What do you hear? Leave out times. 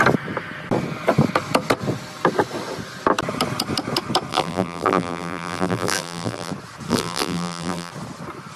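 Wooden slats being pushed into mortises in a wooden rail and knocked home: many sharp wood-on-wood knocks in irregular runs, with rubbing of wood on wood between them.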